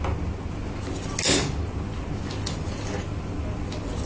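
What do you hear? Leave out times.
A few sharp clicks of plastic abacus beads being slid along their rods.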